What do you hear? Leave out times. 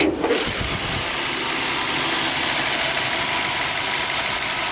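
Nissan Sylphy 1.6's four-cylinder petrol engine idling steadily, heard with the bonnet open over the engine bay.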